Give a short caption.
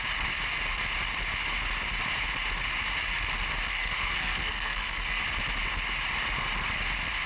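Steady rush of wind and tyre noise from a car cruising at highway speed, even and unbroken throughout.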